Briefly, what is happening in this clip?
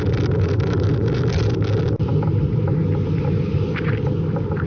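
Wind rumbling on the microphone of a camera mounted on a moving bicycle, mixed with road noise.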